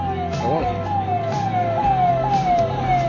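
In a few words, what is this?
siren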